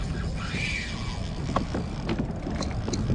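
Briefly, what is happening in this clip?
Water slapping against a Hobie Outback kayak's plastic hull, with a steady low wind rumble on the microphone.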